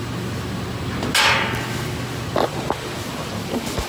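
A single loud metallic clang with a short ringing tail about a second in, then two lighter knocks a little later, over a steady low hum.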